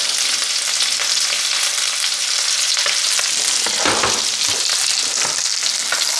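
Seafood risotto sizzling in a pan on the heat while it is stirred, the spoon clicking and scraping against the pan now and then over a steady hiss.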